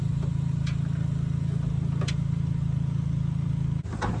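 A steady low mechanical hum, like an engine running, with a few faint clicks. The hum drops abruptly about four seconds in.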